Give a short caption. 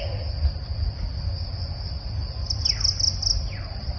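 Insect chorus in tropical palm forest.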